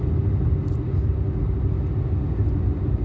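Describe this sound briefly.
Cabin sound of a 2010 Toyota Yaris driving, its 1.5-litre four-cylinder engine with a DIY cold air intake giving a steady low drone over road noise.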